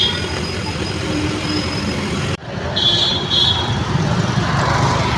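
City street traffic noise, a steady hum of passing vehicles, with two short high-pitched chirps about three seconds in.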